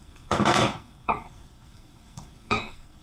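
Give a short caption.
Wooden spoon knocking and scraping against a stainless steel pot while stirring spaghetti: four short clatters.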